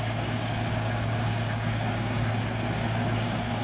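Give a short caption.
Claas Tucano 320 combine harvester running at work in a rapeseed crop.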